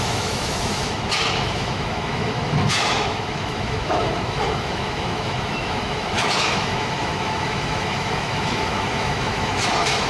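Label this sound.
factory ambience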